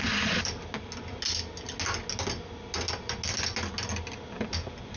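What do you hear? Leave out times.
K'nex ball machine running: plastic balls and parts clicking and clattering along the tracks in many sharp, irregular clicks.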